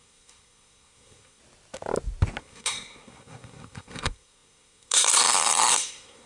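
A single tack weld: about a second of crackling welding arc that starts and stops abruptly, tacking a gusset to a headache-rack frame. A few light knocks and clicks come before it.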